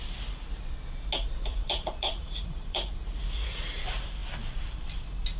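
A handful of light, sharp clicks and taps, most of them bunched between about one and two and a half seconds in, with one more faint tick near the end, over a faint steady low hum.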